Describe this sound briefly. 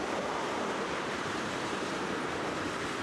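Freight train of tank cars and covered hoppers rolling past close by, wheels clattering steadily over the rails, with a few brief squeals of wheel on rail.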